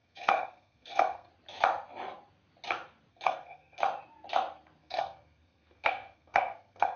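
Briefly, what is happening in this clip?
Kitchen knife chopping taro stalks on a small wooden cutting board.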